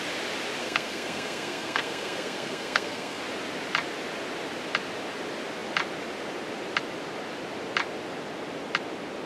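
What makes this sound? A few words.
metronome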